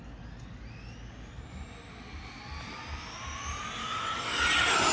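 Traxxas Stampede 4x4 RC truck, fitted with a Castle 1512 2650kv brushless motor on 4S, on a full-throttle speed run. Its high motor and gear whine climbs in pitch and grows louder as it accelerates toward the listener, peaks as it shoots past about five seconds in, then drops in pitch as it goes away.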